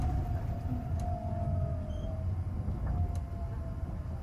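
Rubber-tyred automated guideway train of the Osaka Metro Nanko Port Town Line running on its elevated guideway, heard from inside: a steady low rumble with a faint whine that falls slightly in pitch over the first couple of seconds.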